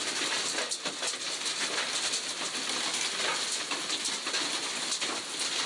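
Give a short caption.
Hailstorm: hailstones and rain pelting grass, leaves and stone paving. It makes a steady, dense patter of countless small ticks.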